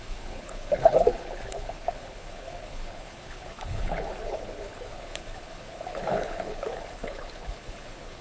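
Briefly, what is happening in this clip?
Water sloshing and gurgling, heard muffled through an underwater camera housing.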